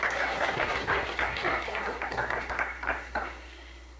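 Congregation applauding, many hands clapping at once, the clapping thinning out and dying away about three and a half seconds in.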